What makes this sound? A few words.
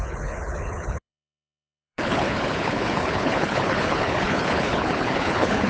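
floodwater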